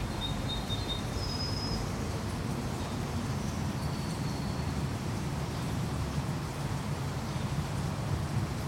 Seminary Av:Laird Av, Oakland, CA, USA - A forest on a highway
I used an H4N Pro Zoom Recorder for this field recording. I placed the recorder on a tripod nearby a creek surrounded by trees and wildlife. This location also happened to be close to a highway.